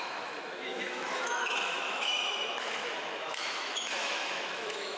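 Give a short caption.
Badminton being played in a large hall that echoes: repeated sharp racket hits on the shuttlecock, sneakers squeaking on the wooden court floor, and voices in the background.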